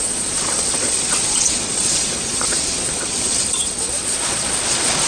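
Steam hissing steadily from the jets of a small brass Heron's engine (aeolipile), with two sharp metallic clinks, about two seconds apart, as a pin touches the brass steam ball while the engine has trouble starting.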